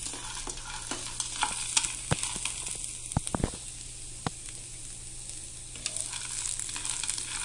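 Date seeds dry-roasting in a non-stick frying pan, stirred with a wooden spatula: a steady hiss with scattered clicks and rattles of the hard seeds on the pan, and a few sharper knocks about three and a half seconds in.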